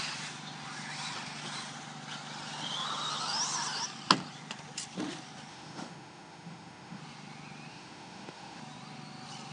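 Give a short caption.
Kyosho Lazer electric RC buggy making passes on a dirt track. Its motor whine rises and falls as it accelerates and slows, along with tyre noise.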